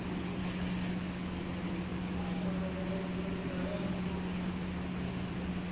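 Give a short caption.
Steady mechanical hum with a constant low drone and an even rushing noise over it, unchanging throughout.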